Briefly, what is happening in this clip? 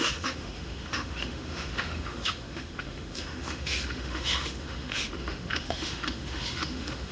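A person eating fried egg on rice and tomato ramen: chewing and biting with many short, wet mouth clicks throughout.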